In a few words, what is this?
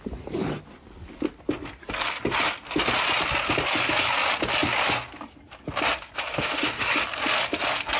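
treat ball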